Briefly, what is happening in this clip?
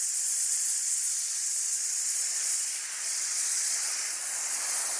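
Dry ice blasting gun with a wide flat nozzle blasting the sidewall of a tire: a loud, steady hiss of compressed air and dry ice pellets.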